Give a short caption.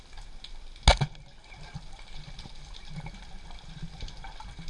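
Underwater water noise around a dive camera.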